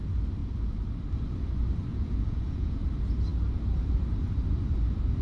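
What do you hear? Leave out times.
Airbus A321 passenger cabin on descent.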